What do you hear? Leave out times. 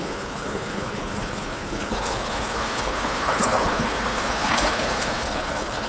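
Steady road traffic noise.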